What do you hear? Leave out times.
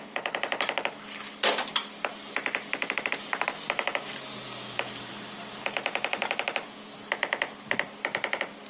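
A hammer tapping rapidly on a black granite slab in runs of quick strikes with short pauses between, knocking the slab down level into its fresh cement-mortar bed.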